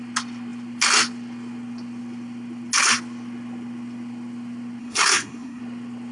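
Camera shutter firing three times, about two seconds apart, each a short sharp double click, over a steady low electrical hum.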